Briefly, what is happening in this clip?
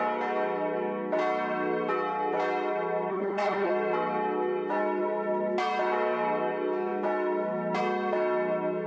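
Cast-steel church bells tuned E-flat, G-flat and A-flat (Bochumer Verein, 1925) swinging and ringing together in a peal, heard close up in the belfry.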